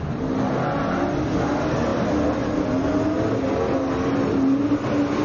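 Dirt-track speedway race cars' engines running hard as the cars race past, their pitch rising and falling as they rev through the corners.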